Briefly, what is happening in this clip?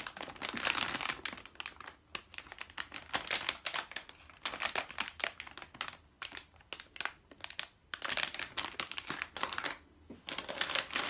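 Clear plastic bags around model-kit runners crinkling in irregular bursts as they are handled, with short quieter pauses between.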